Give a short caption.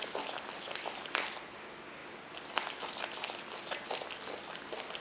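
Capybara chewing curly kale up close: a quick, continuous run of small crunching clicks as the leaves are bitten and chewed.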